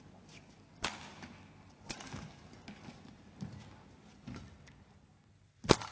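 Badminton rally: rackets striking the shuttlecock with sharp cracks, about a second in, about two seconds in and loudest near the end, with softer footfalls on the court between hits.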